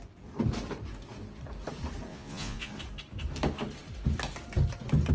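A cardboard box being handled and unpacked: irregular scratching, rustling and light knocks, with a few heavier thumps near the end.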